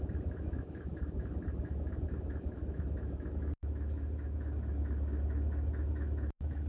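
Fishing boat's engine running steadily while the boat pushes a prawn net: a low drone with a fast, regular ticking.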